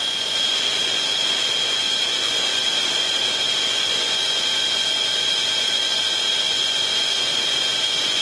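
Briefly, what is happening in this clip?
Electric RC car's motor and drivetrain whining at one steady high pitch while it cruises at speed on a 2S LiPo pack, heard from on board with tyre and wind noise underneath.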